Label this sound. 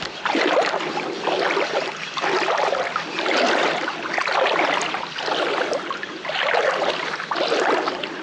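water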